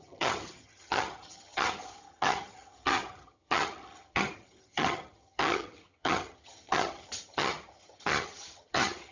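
Steady hammering: hard, sharp blows about one and a half a second, each ringing briefly.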